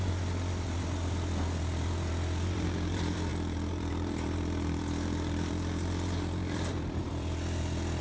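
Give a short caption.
ATV engine running steadily under the rider as the quad is driven across grass.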